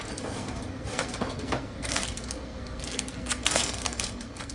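Plastic handling noise: irregular short clicks and rustles as the photo printer's ink cassette is picked up and handled, with a longer crinkle about three and a half seconds in.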